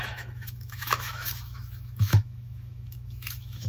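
Soft handling sounds of a plastic ribbon spool and red ribbon being unwound and pulled taut: a few faint clicks and knocks, two close together a little past halfway, over a low steady hum.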